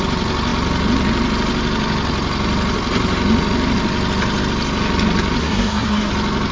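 Steady motor drone on a small boat while a lobster pot is being winched up from the seabed.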